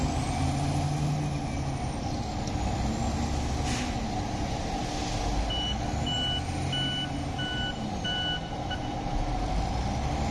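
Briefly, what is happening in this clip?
Diesel wheel loader at work loading a dump truck: its engine revs up and down over and over with a whine that rises and falls, and its reversing alarm beeps steadily in three spells as it backs away.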